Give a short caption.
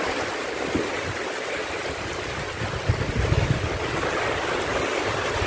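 Small shallow waves washing over a flat beach, water lapping and sloshing steadily.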